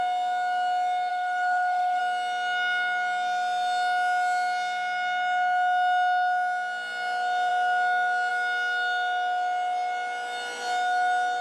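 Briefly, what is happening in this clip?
Federal Signal 2001-SRNB rotating outdoor warning siren sounding a steady full-alert tone at full speed. The pitch holds level while the loudness swells and fades as the horn sweeps around.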